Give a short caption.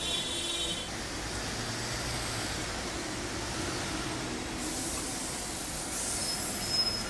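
Steady road-traffic noise: a continuous low rumble and hiss of passing vehicles heard from a footbridge over the street.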